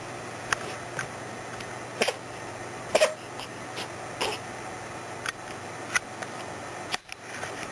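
Steady background hiss with about ten short, scattered clicks and taps.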